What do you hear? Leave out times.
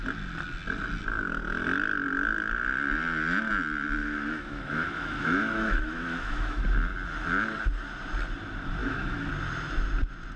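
Motocross bike engine revving up and dropping back over and over as the rider opens and closes the throttle and shifts through the gears around the track.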